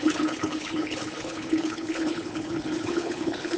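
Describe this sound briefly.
Liquid poured from a plastic tub through a mesh strainer into a glass pitcher: a splashing stream whose pitch rises steadily as the pitcher fills.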